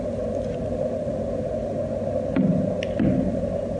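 Two short, dull knocks about half a second apart near the end, as a small steel extruder barrel is set down on a table among the loose screws, over a steady low room hum.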